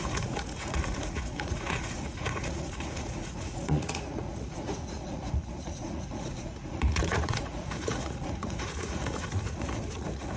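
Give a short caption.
Reformed chalk blocks being squeezed and broken apart by hand, crunching and crumbling, with dry chalk powder rubbing between the fingers. Irregular soft crackles throughout.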